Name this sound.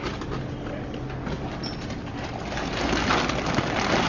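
dog food bag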